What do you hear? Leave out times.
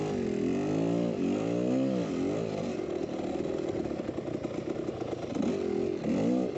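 Two-stroke dirt bike engine under way, its pitch rising and falling over and over as the throttle is opened and closed and the gears change.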